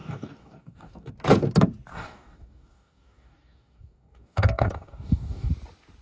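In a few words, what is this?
plastic trim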